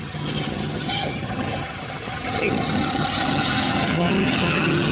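A motor vehicle engine running close by. About halfway through it comes in as a steady low hum and grows louder.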